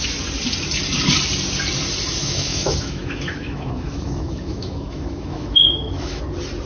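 Kitchen tap running into a sink, shut off abruptly about three seconds in. A short high-pitched beep sounds a few seconds later.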